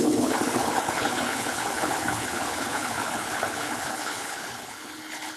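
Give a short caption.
Kohler Kingston toilet flushed by its chrome manual flush valve.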